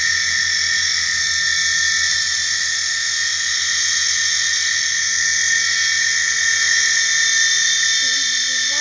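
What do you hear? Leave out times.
Electric motor and spinning rotor of a large RC toy helicopter in flight, running as a steady high whine over a buzzing hiss.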